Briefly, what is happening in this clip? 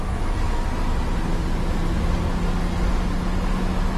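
A bus's engine and road noise, heard from inside the driver's cab while driving on a rough dirt road. The engine note drifts up and down as the speed changes.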